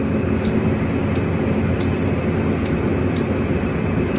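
Steady fan-like hiss with faint, evenly spaced ticks, about three every two seconds.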